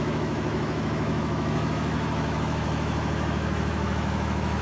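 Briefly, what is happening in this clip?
Rolls-Royce generator set's engine running steadily, still warming up after a cold start in near-freezing weather.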